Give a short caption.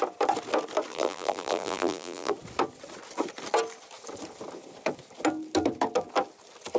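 Long-handled brush scrubbing the soapy, ribbed aluminium floor of a trailer tub, sped up threefold into a fast, choppy run of scraping strokes and clicks.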